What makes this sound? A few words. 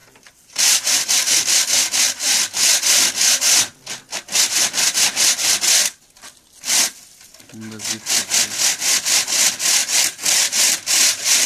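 scraping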